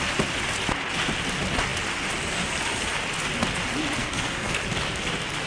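Theatre audience applauding, a steady dense clatter of many hands.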